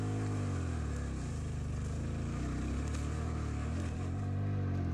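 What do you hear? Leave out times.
Honda Grom's 125 cc single-cylinder four-stroke engine running under way.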